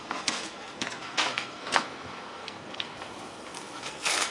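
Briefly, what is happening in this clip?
Shipping packaging handled and unwrapped by hand: irregular rustling and crinkling of tape-wrapped padding and plastic.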